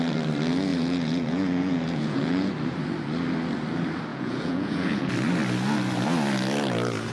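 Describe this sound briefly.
Enduro dirt bike engines revving hard on a dirt track, the pitch rising and falling quickly as the throttle is worked.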